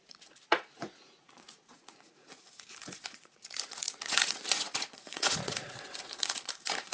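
A trading-card pack wrapper being torn open and crinkled, busiest in the second half, with one sharp tap about half a second in.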